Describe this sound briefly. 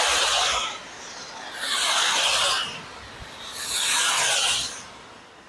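Cars passing one after another on a rain-soaked highway, their tyres hissing through standing water; about four passes swell up and fade, with the steady hiss of heavy rain between them.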